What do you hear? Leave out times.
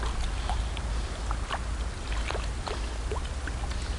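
Hooked trout splashing and thrashing at the water's surface while being played on the line: a run of short, irregular splashes and drips, over a steady low rumble.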